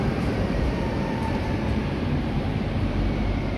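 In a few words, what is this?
electric train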